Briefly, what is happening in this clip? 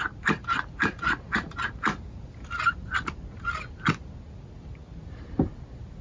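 Linkage of a rebuilt Solex 28 PICT-1 carburetor worked by hand.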